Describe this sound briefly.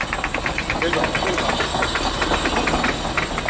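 A motor-driven winch hauling a fishing net up on a rope over a pulley block.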